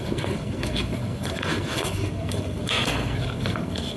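Handling noise from a plastic water bladder and vest fabric being worked by hand: soft rustling with scattered small clicks and taps, and a sharper click about three seconds in.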